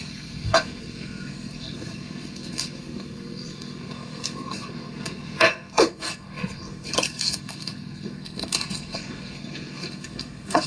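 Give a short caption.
A cleaver knocking and scraping on a thick wooden chopping block.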